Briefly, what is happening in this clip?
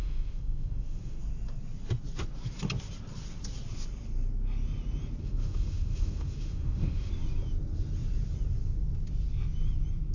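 A Citroën C4's 1.2 PureTech three-cylinder turbo petrol engine and its road noise, heard from inside the cabin while driving: a steady low rumble, with a few short clicks or knocks.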